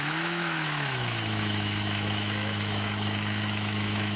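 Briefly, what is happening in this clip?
Portable fire pump's engine running.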